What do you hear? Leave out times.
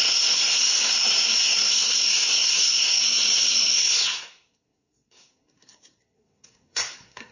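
Small electric food chopper running steadily with a high whine, chopping dried and fresh red chilies, shallots and salt into a paste.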